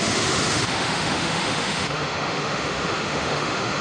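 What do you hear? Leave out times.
Steady rushing roar of a waterfall and the water cascading over rock.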